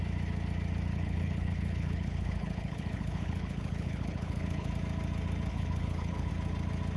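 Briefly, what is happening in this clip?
Engine of a JCB lifting machine running steadily while it carries a hoisted car engine.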